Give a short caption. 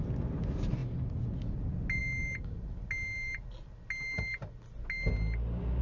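Cabin sound of a 2005 Honda Element 4x4 on the move: the four-cylinder engine and the road make a steady rumble, and the engine tone rises as the car picks up speed.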